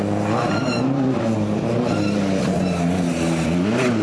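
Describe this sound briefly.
Rally car engines revving hard through corners, one car after another, among them a Ford Fiesta WRC. The pitch swings up and down quickly with throttle and gear changes.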